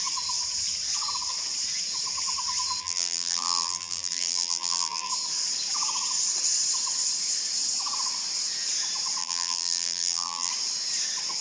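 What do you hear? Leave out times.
Taiwan barbet calling steadily.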